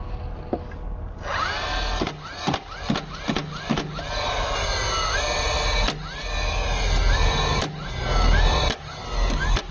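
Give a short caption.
Cordless DeWalt battery nailer driving nails into timber boards. Its motor whirs up with a rising whine before each shot, and each nail goes in with a sharp crack: a quick run of about five.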